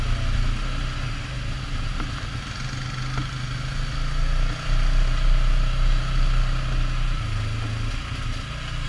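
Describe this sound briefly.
ATV engine running at trail-riding speed, its pitch rising and falling as the throttle is worked.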